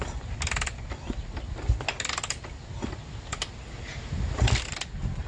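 A motocross boot working against the kick-start lever of a 2006 Honda CRF250R: several short scrapes and sharp clicks of the lever, its ratchet mechanism and the boot rubbing on the frame.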